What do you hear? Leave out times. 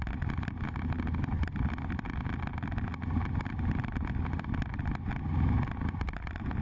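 Motorcycle engine running steadily at speed.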